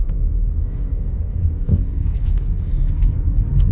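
Car driving slowly, heard from inside the cabin: a steady low rumble of engine and tyres on the road, with a few short sharp ticks scattered through it.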